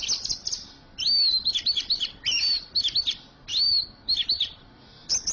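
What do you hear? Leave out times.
Caged cucak ijo (green leafbird) singing hard: long runs of rapid, high chirping phrases, broken by short pauses.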